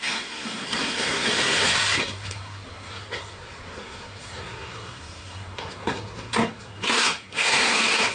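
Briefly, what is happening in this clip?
Cordless drill/driver backing out the bolts that hold a Harley-Davidson batwing fairing's windshield.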